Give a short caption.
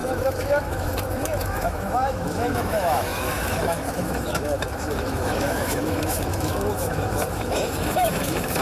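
Outdoor hubbub of children's voices, short calls and chatter from several people at once, over a steady low background noise.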